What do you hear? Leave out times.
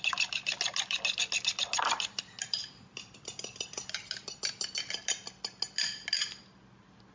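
A metal fork beating egg and cream in a small glass bowl: rapid ticking of the tines against the glass, with a few louder clinks.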